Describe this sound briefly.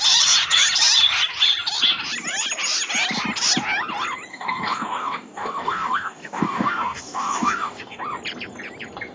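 Bush quails calling.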